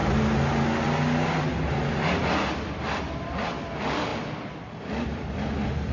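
Bone Shaker monster truck's engine revving hard, with several separate bursts of throttle about halfway through as it climbs onto a pile of crushed cars.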